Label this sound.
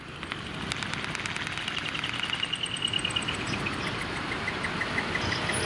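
truck exhaust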